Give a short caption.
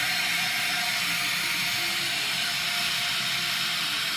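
Toilet tank refilling: water hisses steadily through the ball-float fill valve.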